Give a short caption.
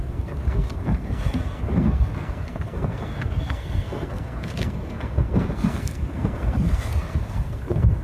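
Wind noise on the microphone over a small boat on choppy sea, with water slapping irregularly against the hull.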